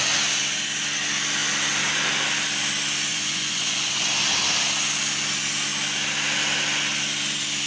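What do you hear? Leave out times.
High-pressure washer running, a steady machine hum under the hiss of its water jet blasting dirt and old paint off corrugated sheet-metal cladding.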